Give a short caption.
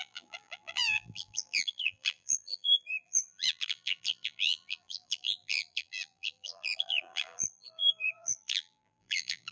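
Long-tailed shrike singing a fast, chattering run of short, high notes.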